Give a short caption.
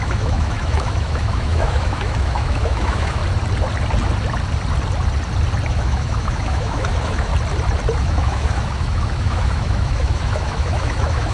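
Steady running and bubbling water in a turtle aquarium, with a low hum underneath and faint scattered ticks.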